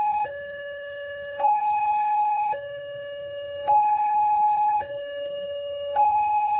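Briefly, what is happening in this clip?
Railway level-crossing early-warning siren sounding from a horn loudspeaker on the signal pole.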